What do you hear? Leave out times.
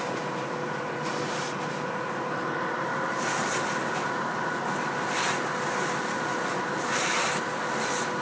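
Car fire being fought with a fire hose.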